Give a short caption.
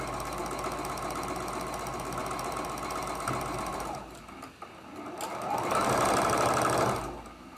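Domestic electric sewing machine stitching a seam through pieced quilt-block fabric.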